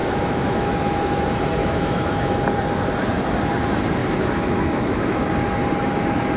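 Jet airliner running on the apron: a steady roar with a steady high whine.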